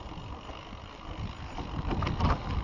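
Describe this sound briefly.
Mountain bike ridden down a dirt singletrack: tyres on dirt and the bike rattling and knocking over bumps.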